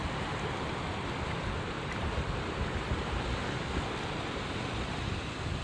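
Steady wind buffeting the microphone over small waves washing against the rocky shore.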